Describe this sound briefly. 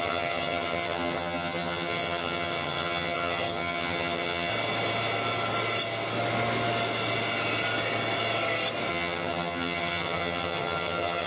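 Double-sided edge milling machine running, its two cutter heads milling the edges of wooden latoflex bed slats fed one after another at maximum feed speed.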